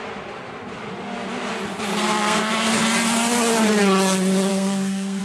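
Rally car engine at speed, approaching and passing close by, growing loud from about one and a half seconds in. Its pitch drops as it goes past, and the sound cuts off suddenly near the end.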